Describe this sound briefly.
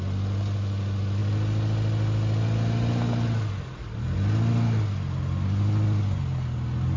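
Subaru Forester's flat-four boxer engine pulling at low speed over dirt mounds, its revs rising and falling again and again as the wheels climb each bump.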